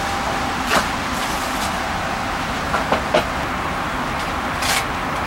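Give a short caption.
Lumber being handled on a wooden sawhorse: a handful of short knocks and scrapes of wood on wood as cut timber pieces are set down and shifted.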